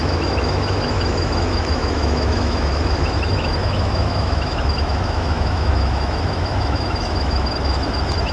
Sound effects > Animals
peaceful atmosphere and animal sounds
animals, amazonia, birds, naturaleza, nature